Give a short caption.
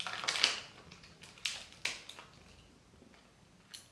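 Kinder Joy egg being opened by hand.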